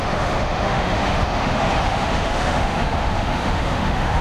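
Jet noise from a Boeing 737-800's CFM56-7B turbofans on landing approach, a steady rush heard from behind the aircraft as it flies away, mixed with wind noise on the microphone.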